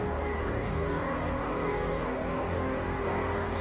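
A neighbour's electric power drill running steadily, heard from next door as a sustained motor whine made of several steady tones, shifting slightly in pitch about a second in.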